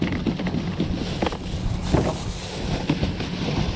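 Wind buffeting the microphone, a gusty low rumble, with scattered small clicks and knocks.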